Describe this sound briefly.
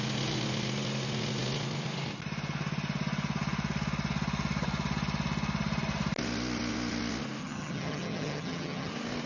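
Woodland Mills HM126 portable bandsaw mill running on its Kohler gasoline engine, the band blade sawing through a wild cherry log. The engine drone is steady but changes abruptly in pitch and loudness several times.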